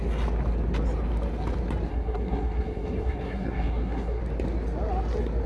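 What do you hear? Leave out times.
Outdoor tennis-court ambience.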